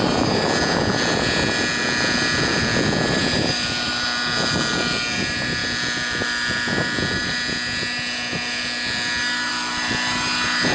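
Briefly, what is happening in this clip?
Nitro-fuelled Raptor 50-size RC helicopter running steadily, its two-stroke glow engine and rotor making a whine that holds an even pitch.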